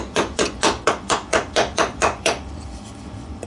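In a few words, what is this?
hammer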